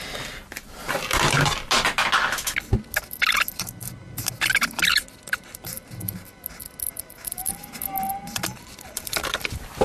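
Scattered light metallic clinks and clatter of combination spanners being handled and tried for size on the potentiometer nuts of a guitar effects pedal. The clinks come in short clusters with quieter gaps between them.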